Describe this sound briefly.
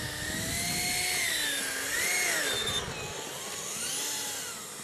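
Electric ducted fan of a homemade foamboard RC jet whining as it taxis, its pitch rising and falling with the throttle.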